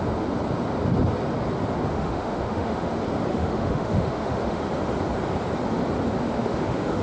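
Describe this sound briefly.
Heavy ocean surf breaking on the beach and around rocks: a continuous rushing wash of waves.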